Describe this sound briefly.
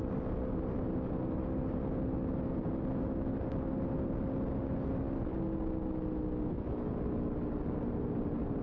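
Aprilia RSV4 RF's V4 engine through an SC-Project CRT full exhaust, cruising at near-steady revs.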